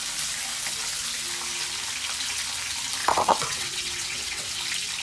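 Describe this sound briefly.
Chopped garlic and annatto sizzling steadily in hot oil in a wok as the garlic browns.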